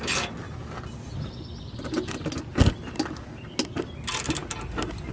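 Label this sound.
ratchet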